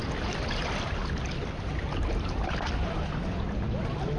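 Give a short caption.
Sea-shore ambience: small waves washing over rocks at the water's edge, with wind rumbling on the microphone and a faint low drone in the background.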